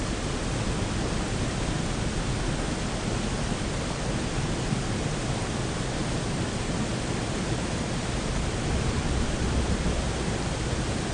Seven Lakes Dr, Tuxedo, NY, USA - Water Over The Rocks
Water running under an overpass into Lake Skannatati, Harriman State Park. The water runs from right to left over a series of rocks, the source of the water being Lake Askoti.
[Tascam DR-100mkiii & Primo EM-272 omni mics]